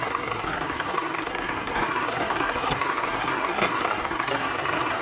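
Small motor of a miniature model tractor running steadily, with a few faint clicks.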